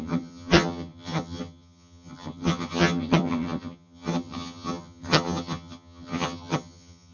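Harley-Davidson touring hard saddlebag being closed and latched: a quick series of knocks and clacks from the lid and its clamp-down latch, coming in bunches, with one last sharp knock near the end.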